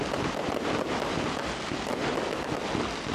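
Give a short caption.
Fireworks display.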